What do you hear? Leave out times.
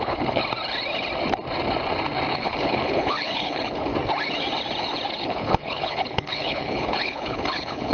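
Traxxas Stampede 4x4 VXL RC truck driving fast over gravel, heard from its own onboard camera. The brushless motor's whine rises and falls with the throttle over the crunch and rattle of stones under the tyres.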